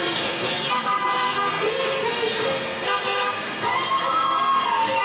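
Busy street traffic with vehicle horns honking over and over at different pitches, the honks overlapping one another. About four seconds in, a longer horn tone steps up in pitch and holds.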